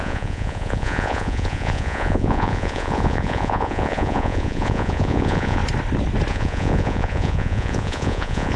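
Wind rushing over the microphone of a rider's camera on a mountain bike moving fast down a trail, with a steady rumble and close-set rattling from the bike and tyres over rough ground.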